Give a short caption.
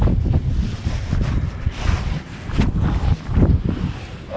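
Wind rumbling on a body-worn camera's microphone.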